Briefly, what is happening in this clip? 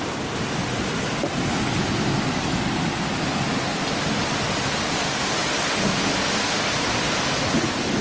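Heavy downpour of rain, a steady loud hiss.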